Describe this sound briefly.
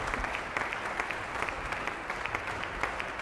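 Concert-hall audience applauding.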